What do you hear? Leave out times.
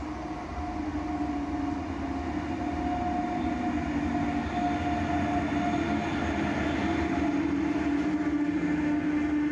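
Koleje Mazowieckie double-deck push-pull train, hauled by an EU47 electric locomotive, rolling into the platform and braking to a stop.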